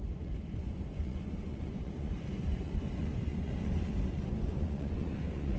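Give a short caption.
Steady road noise inside a moving vehicle: a low rumble of tyres and engine at highway speed, growing slightly louder.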